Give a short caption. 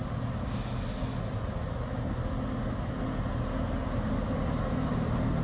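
Diesel multiple-unit train pulling in, its engine drone growing steadily louder.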